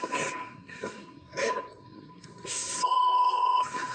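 A censor bleep, a steady high beep under a second long about three seconds in, with the audio muted beneath it. Around it are short shouts and laughter.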